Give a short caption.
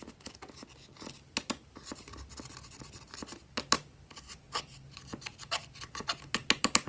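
Pressed eyeshadow being scraped and crumbled out of its palette pans with a small tool.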